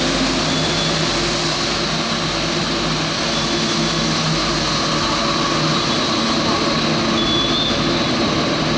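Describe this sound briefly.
Santiago Metro Line 2 train sound: a steady hum and rumble with a few faint steady tones.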